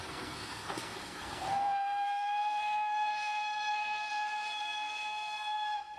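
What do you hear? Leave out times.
GWR 2251 Class 0-6-0 steam locomotive No. 3205 passing with a train of coaches.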